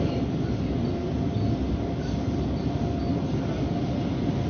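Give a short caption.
Helsinki metro train running, heard from inside the carriage.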